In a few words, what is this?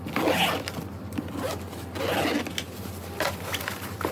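suitcase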